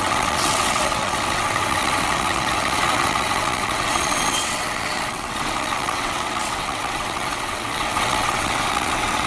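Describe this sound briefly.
A heavy fire truck's diesel engine running loudly.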